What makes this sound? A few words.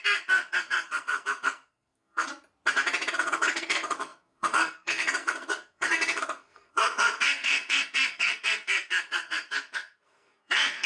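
duck call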